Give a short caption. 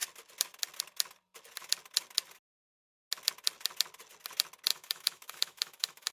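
Typewriter keys clacking in five quick runs of keystrokes with short pauses between them.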